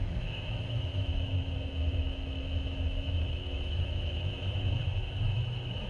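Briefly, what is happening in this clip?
Sea-Doo GTI jet ski running at speed, a steady engine whine over heavy, gusting wind rumble on the microphone and rushing water spray.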